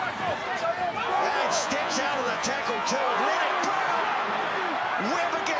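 Stadium crowd cheering and shouting, many voices at once, with scattered sharp claps.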